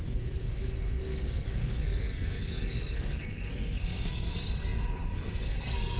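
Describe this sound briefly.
Freight train cars rolling past close by: a steady, loud rumble of steel wheels on rail, with a few brief thin wheel squeals now and then.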